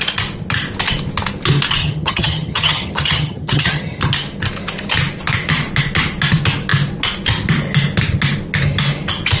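Wooden frame-handled rolling pin rolled back and forth over dough on a silicone baking mat, making rapid, uneven clicking and clacking, about five clicks a second.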